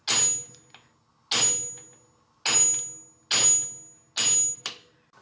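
Hammer striking a large socket used as a driver to tap an oil seal into the Ford 8.8 rear differential housing. Five solid blows roughly a second apart, each with a short high metallic ring, then a lighter tap, after which the hammering stops near the end.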